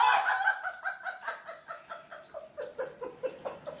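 People laughing hard in a long run of short ha-ha pulses, about four a second, growing quieter.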